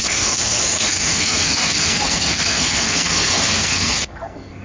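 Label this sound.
running water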